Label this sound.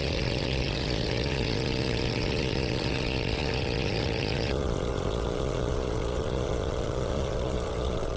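mini bike engine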